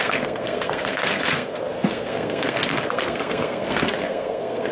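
Padded mailer envelope crinkling and rustling in irregular bursts as a boxed video light is pulled out of it.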